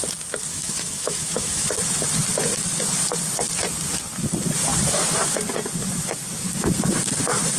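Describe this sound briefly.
Chopped onion sizzling in oil in a frying pan over a fire, stirred with a wooden spoon that scrapes and clicks against the pan.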